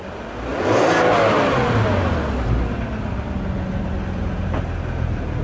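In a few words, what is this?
car exhaust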